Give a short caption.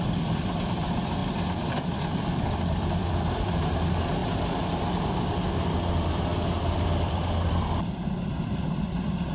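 Kubota DC-93G combine harvester running while cutting rice: a steady engine hum under the whir of its machinery.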